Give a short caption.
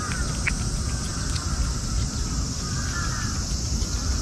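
Crows cawing repeatedly in short bouts over a steady high chirring of insects, with low outdoor rumble beneath.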